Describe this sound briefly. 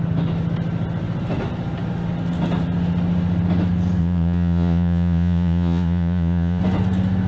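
KiHa 75 diesel multiple unit running at speed, heard from the cab: a steady engine drone with a run of clicks from the wheels over rail joints.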